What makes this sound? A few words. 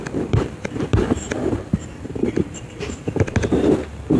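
tapping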